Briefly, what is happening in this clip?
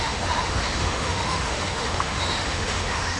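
Steady trickling and splashing of shallow water around toy vehicles in a puddle, with a few short, fast, high trills now and then.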